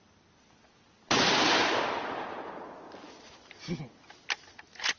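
A single shot from a .300-calibre scoped bolt-action rifle about a second in: a sharp crack with a long echo dying away over about two seconds. Then a brief voice sound and a few sharp metallic clicks as the bolt is worked.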